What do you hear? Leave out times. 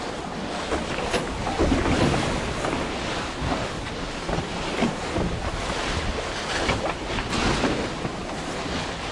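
Wind across the microphone and waves washing along the hull of a sailing trimaran, with irregular swishing and rustling as the spinnaker halyard is hauled hand over hand and the sail goes up.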